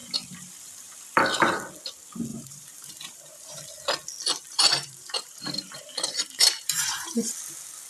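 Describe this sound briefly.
Metal spatula scraping and clicking on a hot tawa (flat griddle) as beaten egg is spread over a paratha, in irregular strokes, over a light frying sizzle.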